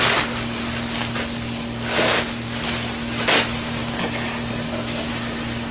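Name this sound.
hum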